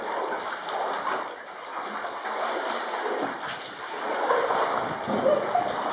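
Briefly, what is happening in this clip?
Canoe paddles dipping and stroking through water, with continuous sloshing and splashing and a few sharper, louder splashes.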